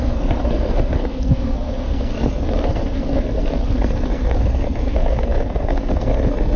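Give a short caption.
Dog scooter rolling over a sandy dirt track behind one pulling dog.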